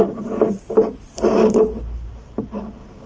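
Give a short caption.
Handling noise from a glass perfume bottle being turned and shifted by hand on a wooden tabletop: short rubbing and scraping sounds in three spells, with quiet between them.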